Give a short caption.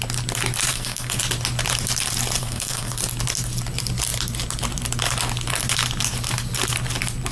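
Plastic snack pouch crinkling and crackling as it is handled and worked open, in irregular bursts.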